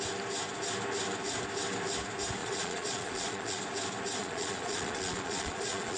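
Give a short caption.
Spatula scraping and stirring chopped coconut pieces as they roast in a steel kadai. The faint scrapes come quickly and evenly, over and over.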